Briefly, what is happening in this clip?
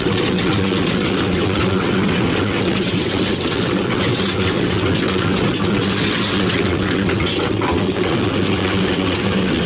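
Portable drum concrete mixer running steadily: its engine hums while the turning drum churns gravel and wet concrete. A few short clinks and scrapes of shovels against iron pans sound over it.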